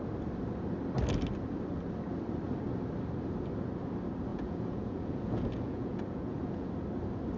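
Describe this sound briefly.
Steady road and engine noise inside a moving car's cabin at highway speed.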